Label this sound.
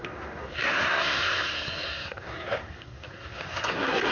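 crawling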